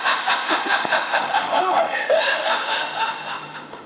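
People laughing in quick, rhythmic bursts that die away near the end.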